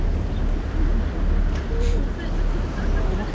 Seahouses breakwater, UK - Foghorn ... Seahouses ...
Foghorn ... Seahouses harbour ... air powered device ... open lavaliers clipped to baseball cap ... background noise ... voices ...